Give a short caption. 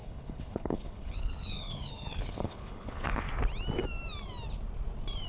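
Two-day-old newborn kittens mewing: repeated high, thin cries that fall in pitch, sometimes two at once.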